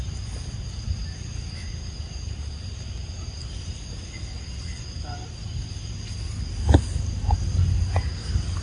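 Insects trilling steadily in a high, even drone over a low rumble, with a knock about seven seconds in and a few short clicks after it.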